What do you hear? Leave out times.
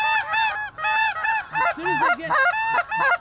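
Chorus of snow geese calling.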